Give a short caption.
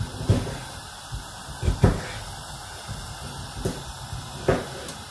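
Marinated fish fillets cooking on a wire rack under an oven grill: a faint steady hiss with scattered small pops and ticks.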